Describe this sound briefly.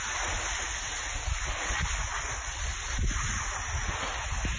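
Wind buffeting the phone microphone while skiing downhill, over a steady hiss of skis sliding on packed snow, with scattered short low thumps.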